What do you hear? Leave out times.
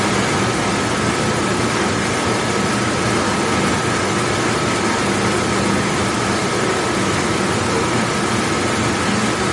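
Large commercial dishwashing machine running: a steady rush of wash noise over a low motor hum, with a thin steady whine.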